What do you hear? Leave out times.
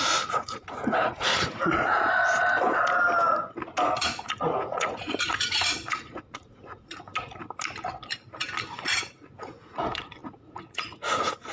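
A person eating grilled chicken by hand: chewing and mouth sounds, with scattered clinks of a spoon, plates and sauce bowls.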